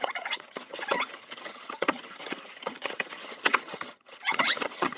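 Plastic mailer bag crinkling and rustling in rapid, irregular crackles as it is pulled open by hand, louder about four and a half seconds in.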